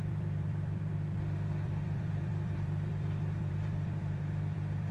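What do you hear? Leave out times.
Microwave oven running with a loud, steady hum.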